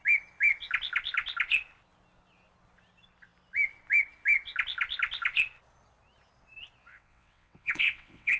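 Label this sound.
bird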